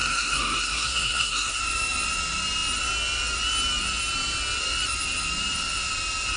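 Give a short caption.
DJI Avata FPV drone flying, its ducted propellers and motors giving a steady high whine that wavers slightly in pitch.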